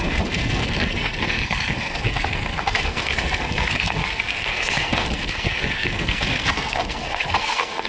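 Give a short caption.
Wind buffeting the body-mounted camera's microphone while a mountain bike rolls over a loose, stony dirt trail, with the tyres crunching and the bike rattling over small rocks.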